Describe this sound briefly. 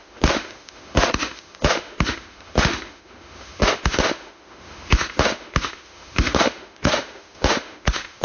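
A 500-gram consumer firework cake shooting off shot after shot.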